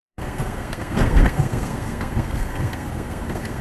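Car driving on a wet road heard from inside the cabin: a steady low rumble of engine and tyre noise, with a louder swell about a second in. It opens with a split second of dead silence.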